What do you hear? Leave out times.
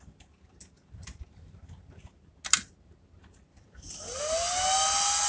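Servo motor driven by an MTS AC-10-S servo amplifier.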